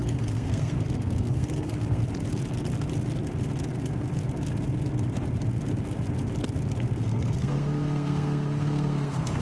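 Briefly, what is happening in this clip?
A car engine heard from inside the cabin while driving across a snow-covered lot, under a constant rush of tyre and wind noise.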